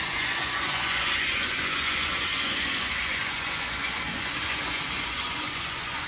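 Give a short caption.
Toy O-gauge 0-4-0 dockside switcher steam locomotive with tender running on three-rail track.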